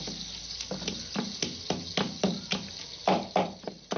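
Wooden pestle pounding chopped tomatoes in a clay mortar bowl: a steady run of thuds, about three to four a second, the two heaviest coming about three seconds in.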